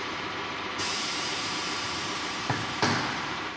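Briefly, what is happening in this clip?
Automated solar panel assembly line running: a steady machine hum and whine, broken by sharp clicks and short hisses of compressed air from its pneumatic actuators.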